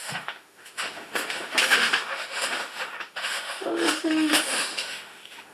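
Sheets of paper rustling and shuffling as they are handled, in irregular bursts. About three and a half seconds in, a girl's voice makes a short murmur.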